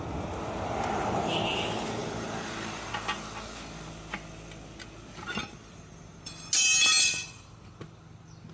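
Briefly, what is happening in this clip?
Steel tyre irons clinking against a steel wheel rim while a tyre is levered off.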